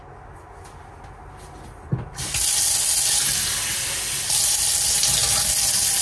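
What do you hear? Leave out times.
Water running from a single-lever mixer tap into a washbasin, its sound growing louder and softer a few times. Before it comes on there are a few light clicks and a knock.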